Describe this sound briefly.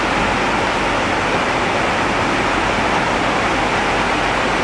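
Steady, even hiss that does not change throughout, with no monkey calls or whimpers heard.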